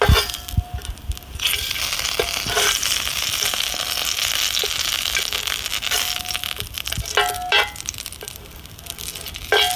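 Coconut oil sizzling in a hot cast-iron skillet while a metal spatula scrapes and pushes it around. The sizzle swells in the middle and fades, and the spatula knocks on the iron several times, each knock ringing briefly.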